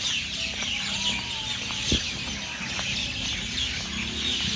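Many birds chirping together in the dawn chorus: a dense run of short, high, falling chirps over a low rumble, with a single sharp knock about two seconds in.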